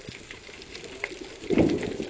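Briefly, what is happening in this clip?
Muffled underwater sound picked up by a camera in its waterproof housing: irregular gurgles and bubble bursts with occasional sharp clicks and knocks over a steady hiss.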